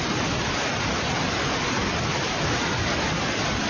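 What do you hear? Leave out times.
Forest stream flowing: a steady rush of water with a strong low rumble underneath.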